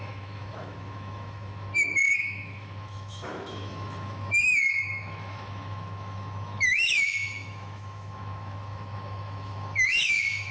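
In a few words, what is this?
parrot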